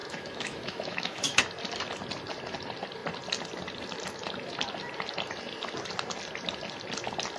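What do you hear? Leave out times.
Thick tomato-based chicken masala gravy simmering in a pan, bubbling with a steady run of small pops and crackles.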